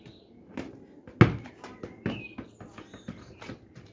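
Football being tapped and bounced off the feet and onto paving stones during freestyle tricks: a series of irregular thuds, the loudest about one and a half seconds in.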